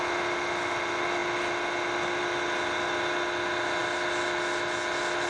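Cincinnati-Milacron R-57 universal cylindrical grinder running with its table traverse switched on: a steady machine hum and whine of several held tones over a hiss.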